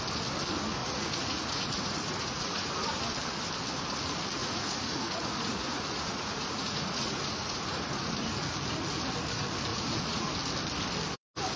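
Rain falling steadily onto a flooded street, an even hiss of drops splashing into standing water. The sound cuts out completely for a split second about eleven seconds in.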